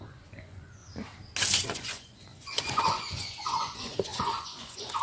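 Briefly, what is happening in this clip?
Baby rabbit squeaking.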